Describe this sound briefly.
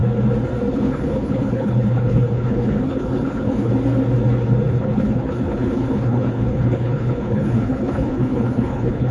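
Single-disc rotary floor machine scrubbing a wet, foamy shag rug: a steady electric motor hum with the noise of the rotating brush working through the soapy pile.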